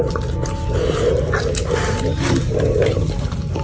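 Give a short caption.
Siberian husky chewing and tearing at a whole roasted chicken: wet mouth noises and many short crackling clicks as the skin rips, with low throaty sounds from the dog now and then.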